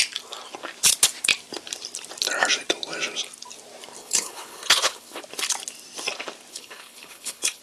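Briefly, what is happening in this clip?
Close-miked eating of sauce-covered chicken wings: biting and pulling meat off the bone and chewing, heard as many irregular wet clicks and smacks.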